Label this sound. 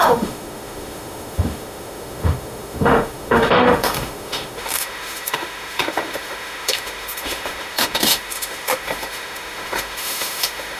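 printer mechanism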